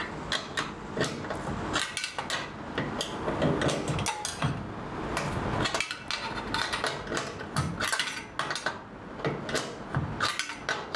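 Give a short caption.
Wrench working on the bolts that hold a fence rail to a table saw: many irregular metal clicks, clinks and taps as the tool is fitted on and the bolts are tightened in a tight space.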